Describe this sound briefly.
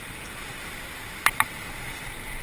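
Climbing gear being handled: rustling.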